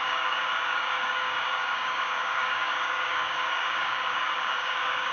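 Freight train cars rolling past: a steady noise of wheels on the rails, with a few faint steady tones in it.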